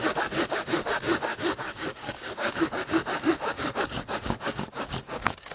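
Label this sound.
hand saw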